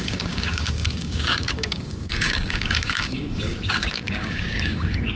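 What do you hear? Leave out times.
Spinning reel being cranked on a lure retrieve, with scattered sharp ticks from the reel and handling.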